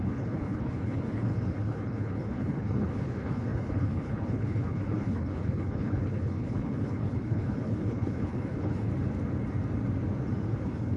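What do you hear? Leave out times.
Steady drone of engine and tyre noise inside a moving car's cabin while cruising on an open road, deep and even throughout.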